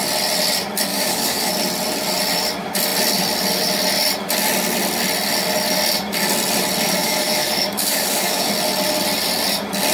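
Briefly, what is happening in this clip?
Wood lathe spinning a large wooden blank while a hand-held turning tool cuts into it: a steady, rough scraping hiss of wood being peeled away as shavings.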